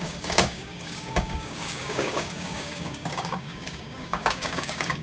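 Gloved hands opening and handling a box of trading cards: scattered sharp clicks and taps of cardboard with brief rustling, over a steady low hum.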